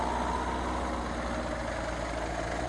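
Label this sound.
tractor engine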